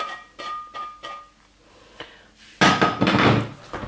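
Frying pan being emptied with a kitchen utensil: several light knocks on the pan, each with a short ringing tone, in the first second and a half, then a louder clatter about three seconds in.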